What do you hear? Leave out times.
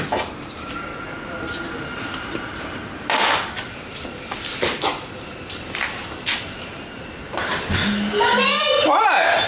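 Small glass spice jars and their lids clinking and knocking on a glass-top stove in scattered sharp taps as the jars are being refilled with spices.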